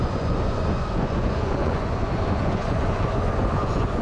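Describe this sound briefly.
Wind and road rumble on the microphone of a moving electric bike: a steady rushing noise, heaviest in the low end.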